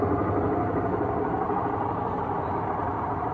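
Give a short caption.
Whirlpool WhiteMagic Elite 6.5 kg top-load washing machine running with a steady mechanical noise from its drive: the fault noise that a gearbox replacement is meant to cure.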